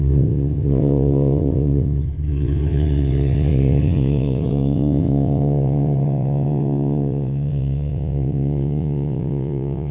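Mitsubishi Lancer Evolution X's turbocharged 2.0-litre four-cylinder engine, fitted with an aftermarket cold air intake and blow-off valve, revving up and back down once, then climbing again and holding a steady loud drone. The car runs without a catalytic converter.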